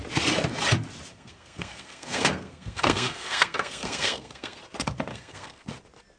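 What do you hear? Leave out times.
Kitchen work.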